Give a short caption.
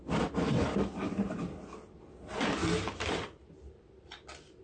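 Cardboard boot box being handled and its lid lifted and folded back, in several separate scraping, rustling bursts with short quiet gaps between them.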